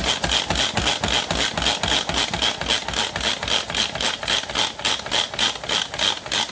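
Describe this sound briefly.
Manual food processor worked rapidly to blend a garlic, honey and sesame-oil sauce.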